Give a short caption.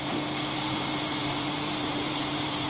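Polar 155 X guillotine paper cutter and its Transomat unloader running, with a steady machine hum.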